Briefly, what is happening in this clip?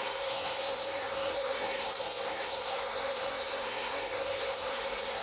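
Portable shower spraying water from its head inside a shower tent and falling into the base tub, a steady hiss, over the steady hum of the small 12-volt DC water pump that feeds it.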